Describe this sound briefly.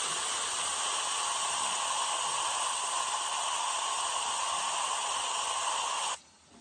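Circular cold saw blade cutting through a thick-walled steel tube.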